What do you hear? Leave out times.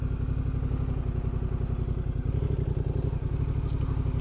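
Yamaha Ténéré 700's parallel-twin engine running at low revs while the bike is ridden slowly off-road.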